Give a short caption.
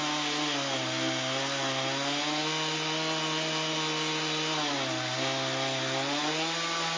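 Gas chainsaw cutting lengthwise through a thick timber beam, making a tenon cheek cut.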